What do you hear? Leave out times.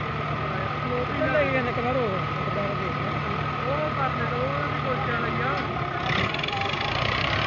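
Diesel engines of two tractors, a Swaraj 855 and a Preet 6049, running hard as they pull against each other in a tug-of-war.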